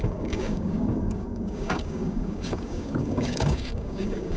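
Clicks and knocks of gear being handled in a fishing boat, the loudest about three and a half seconds in, over a low rumble of wind on the microphone.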